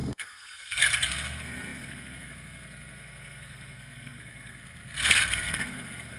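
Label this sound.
truck engine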